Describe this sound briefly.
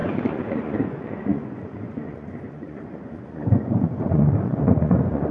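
A close lightning strike.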